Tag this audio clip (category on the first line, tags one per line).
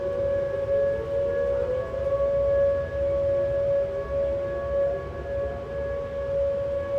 Sound effects > Other mechanisms, engines, machines
city
disaster
drill
siren
test
tornado
warning